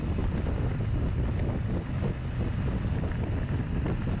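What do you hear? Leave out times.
Steady, loud wind buffeting on the microphone of a camera carried along on a mountain bike during the ride.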